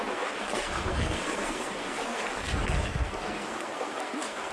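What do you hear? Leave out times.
Shallow winter trout stream flowing over its rocky bed, a steady rush of running water.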